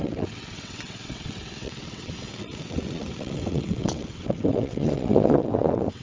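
Small engine running steadily, growing louder from about four and a half seconds in and dropping back sharply about six seconds in.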